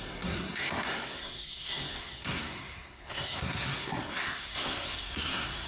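BMX bike tyres hopping and landing on a concrete garage floor: several sharp thuds, spread unevenly, each echoing briefly.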